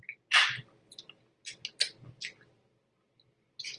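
Small plastic candy wrapper crinkling in short crackles as it is handled, the loudest about half a second in, with a pause before more rustling near the end.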